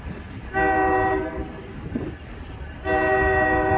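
Locomotive air horn sounding two blasts, each a chord of several notes: a shorter one about a second in and a longer one about three seconds in.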